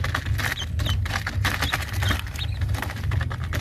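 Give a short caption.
Ducklings peeping softly while their feet and bills tap and patter on a plastic mesh floor, making many small quick clicks, over a low steady hum.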